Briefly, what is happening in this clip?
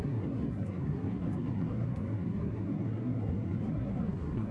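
Steady low cabin noise of an Airbus A350-900 on final approach: the Rolls-Royce Trent XWB engines and the airflow over the fuselage, heard from a seat over the wing, with a faint steady hum.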